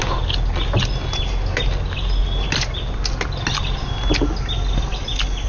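Spoons clicking and scraping on plates as people eat, in irregular single clicks, over faint bird chirps and a low steady hum.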